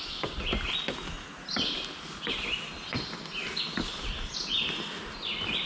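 Footsteps knocking on wooden stair treads and then on the planks of a wooden footbridge, an uneven step roughly every half-second to second. Birds call throughout.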